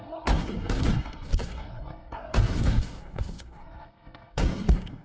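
Gunfire in three loud volleys of rapid shots: one about half a second in, one around the middle, and a shorter one near the end.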